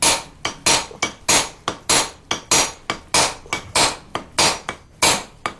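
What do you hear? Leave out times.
Hammer blows on steel at an anvil.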